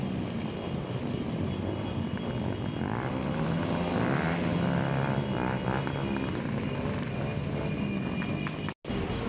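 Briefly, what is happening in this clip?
Several motorcycles riding in a group, their engines running and revving up and down in pitch.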